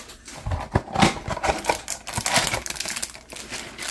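A cardboard trading-card hanger box being torn open and its cellophane-wrapped stack of cards handled, with crinkling and rustling of paper and plastic. A single sharp snap comes about a second in.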